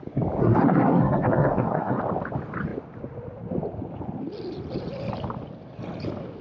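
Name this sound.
wind noise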